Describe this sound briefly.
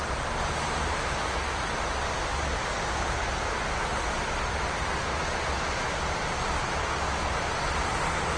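Steady traffic on a wet road: a continuous hiss of tyres on wet pavement over a low rumble of passing engines.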